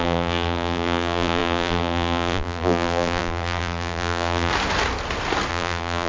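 Plastic sheeting rustling and crinkling as it is handled, a dense crackle like rain on a surface, loudest at the start.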